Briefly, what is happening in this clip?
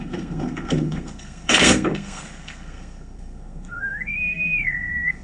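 Light handling clicks.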